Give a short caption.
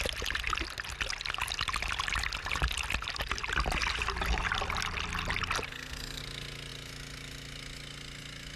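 Water rushing through a gold dredge's sluice box over expanded-metal riffles, with the dredge's gas engine running steadily underneath.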